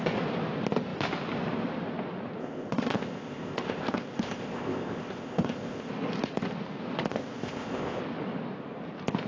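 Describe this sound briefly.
Fireworks display.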